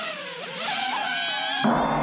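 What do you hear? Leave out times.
FPV quadcopter motors and propellers whining, the pitch wavering up and down with the throttle and growing louder as the quad comes closer.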